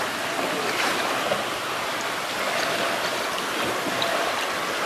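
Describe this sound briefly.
Small wind-driven waves lapping and splashing at the lake shore: a steady wash of water with scattered small splashes.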